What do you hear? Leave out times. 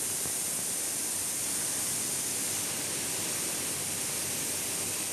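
Steady, loud hiss of air from an automatic leaf spring painting line's spray booth and machinery, with a faint steady hum underneath.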